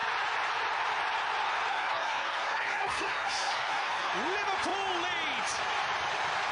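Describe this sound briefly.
Football stadium crowd cheering a goal.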